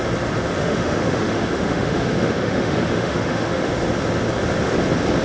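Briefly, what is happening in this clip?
Honda CG 125 motorcycle's single-cylinder four-stroke engine running at a steady cruise, heard from the rider's seat, with a steady rush of wind and road noise over it.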